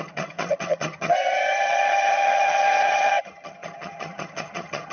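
Steam traction engine chuffing with a quick, even exhaust beat as it works up a steep slope. About a second in, its steam whistle blows a loud, steady chord of several tones for about two seconds, then the chuffing carries on.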